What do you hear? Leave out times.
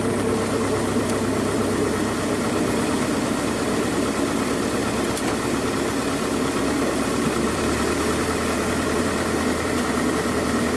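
Single-engine piston Cessna's engine and propeller running at low, near-idle power during the landing rollout and taxi, a steady drone heard inside the cockpit.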